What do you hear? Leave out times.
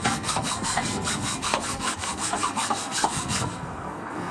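Hacksaw sawing through the metal chest rail of a horse float in fast, continuous strokes.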